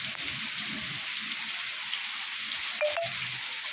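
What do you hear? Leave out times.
Heavy rain falling steadily, an even dense hiss.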